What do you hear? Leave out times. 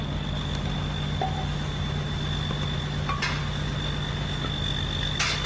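A large engine runs steadily with a low hum and a high, thin whine, with a few sharp knocks along the way.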